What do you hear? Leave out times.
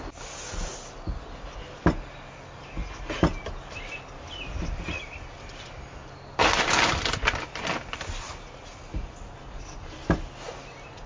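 A steel cleaver knocks on a wooden cutting board at irregular intervals as thick pieces of raw conch meat are sliced open. Three longer stretches of rustling noise come and go, and faint bird chirps sound now and then.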